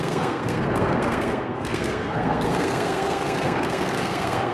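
Several paintball markers firing rapid, overlapping strings of shots, a dense continuous rattle of pops.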